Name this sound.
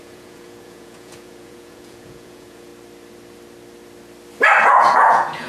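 dog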